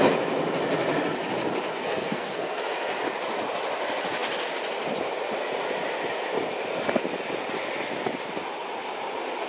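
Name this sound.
steam train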